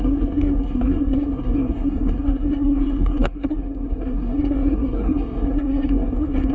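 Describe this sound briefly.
Steady droning hum and rumble of a bicycle ride picked up by a camera mounted on the bike, with road vibration and wind noise on the microphone.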